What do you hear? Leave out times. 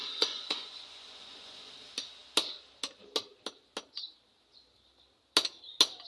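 Claw hammer striking a red-hot steel blade on a small steel block anvil.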